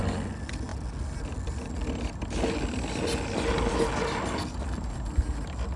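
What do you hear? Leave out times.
Electric drive motor and gears of a radio-controlled scale rock crawler whining as it climbs, the whine shifting in pitch, with its tyres scraping over rock.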